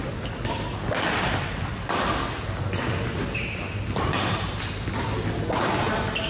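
Badminton rally: rackets striking the shuttlecock in sharp, echoing hits, the loudest about half a second in, about one and a half seconds in and near five and a half seconds in, with smaller hits between.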